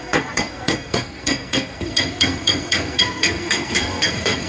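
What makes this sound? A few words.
hammer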